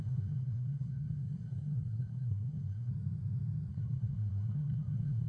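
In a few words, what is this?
breathing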